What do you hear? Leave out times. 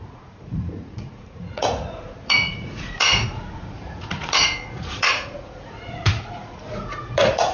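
A spoon clinking against cut-glass dessert cups as thick, set semolina pudding is spooned into them: about ten sharp, irregular clinks that each ring briefly.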